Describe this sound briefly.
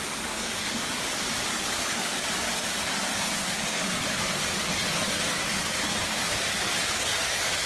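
Steady rushing water of a small forest waterfall.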